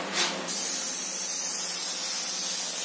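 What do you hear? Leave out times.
Gravity-feed airbrush spraying paint in bursts of hiss.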